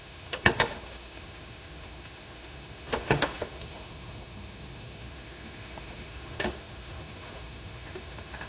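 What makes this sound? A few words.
frying pan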